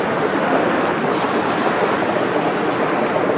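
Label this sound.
waves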